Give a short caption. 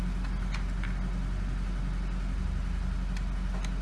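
A steady low machine hum, with a few faint light clicks of small parts and tools being handled.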